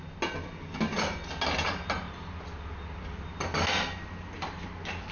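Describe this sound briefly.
Metal clanks and knocks of a pressure cooker being closed and handled, with its lid set on and shut and the pot moved on the counter. About seven sharp clanks.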